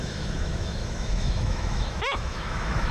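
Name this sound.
animal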